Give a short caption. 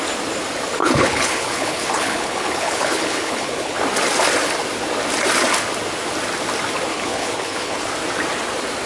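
Shallow creek running over stones, with splashing as a person wades through the water.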